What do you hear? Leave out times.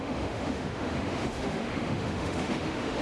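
Empty double-stack intermodal well cars of a BNSF freight train rolling past, loud and steady. Their steel wheels clack rhythmically over the rail joints.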